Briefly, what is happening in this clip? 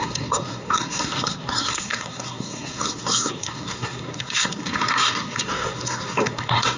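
Close-up eating sounds of people eating ice cream: biting and crunching of wafer cones.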